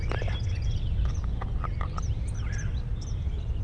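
Birds chirping and calling, with a frog giving a quick run of short croaks about halfway through, over a steady low rumble. A few clicks sound near the start.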